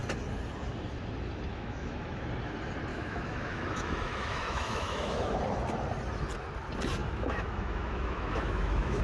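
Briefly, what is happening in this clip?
A Tesla's doors and rear seat being handled: a few sharp clicks and knocks.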